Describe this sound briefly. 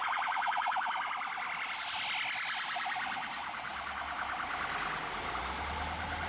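Police car sirens on two response cars: fast warbling yelps laid over each other (a double phaser).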